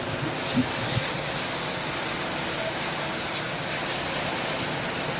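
A steady hiss with a faint steady tone under it, and two brief knocks about a second and a second in.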